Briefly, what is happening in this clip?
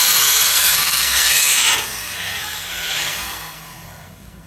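Toy RC off-road car's small electric motor and gears whining as the car drives and tumbles over the grass.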